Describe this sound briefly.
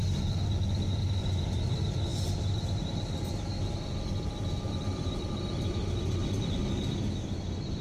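2021 Peterbilt 337 truck's PACCAR diesel engine running steadily at about 2000 rpm under way, heard from inside the cab as a loud low drone with a faint high whine above it.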